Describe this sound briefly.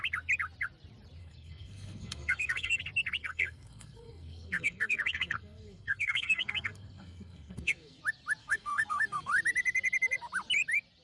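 White-rumped shama (murai batu) singing: varied phrases of clear whistles, quick trills and sweeping notes.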